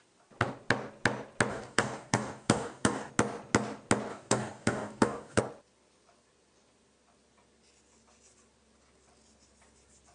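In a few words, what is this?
frying food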